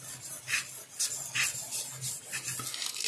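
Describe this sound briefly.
Steel putty-knife blade rubbed back and forth flat on a wet whetstone: a faint, gritty scraping in repeated strokes.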